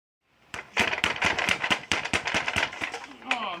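Boxing gloves punching a Ringside reflex bag in a fast run of sharp hits, about four a second. The run stops after about three seconds with a missed punch.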